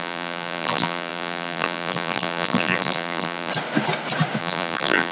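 Computer keyboard and mouse clicking irregularly, several short sharp clicks a second, starting about half a second in.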